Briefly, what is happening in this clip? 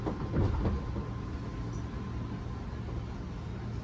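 Onboard running sound of a JR 205 series 3100 subseries electric train: a steady low rumble with a constant tone.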